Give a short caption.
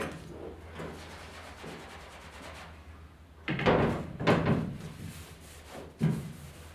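Paper towel rubbing and wiping across a steel truck hood as the freshly shrunk spot is cooled and cleaned.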